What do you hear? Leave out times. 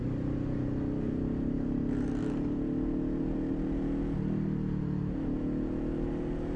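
Honda CBR500R's parallel-twin engine running on the move, its pitch climbing and dropping several times as the bike accelerates and shifts gears in traffic.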